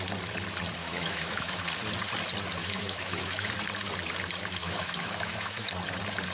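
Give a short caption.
Steady flowing water, like a running stream, without pause or change, with a low steady hum underneath.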